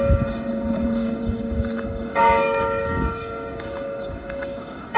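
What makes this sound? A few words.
bell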